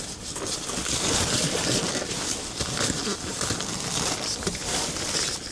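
Black disposable gloves being pulled on and worked over the fingers: faint, irregular rustling of the thin rubber with scattered small crackles.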